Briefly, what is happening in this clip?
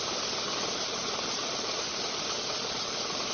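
3M Performance HVLP spray gun hissing as it sprays single-stage urethane paint. The steady rush of air breaks off briefly a number of times, as the trigger is let go between passes.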